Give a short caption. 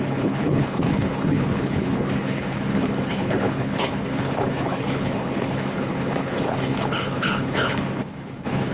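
Scattered light clicks and taps of plastic drinking-straw panels being handled and pressed together, over a steady low hum.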